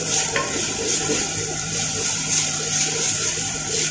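Minced garlic sizzling in olive oil in a nonstick wok, with a silicone spatula stirring and scraping it around the pan in repeated strokes.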